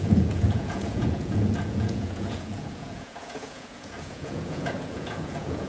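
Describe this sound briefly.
Rain falling steadily on a metal roof, with rolling thunder.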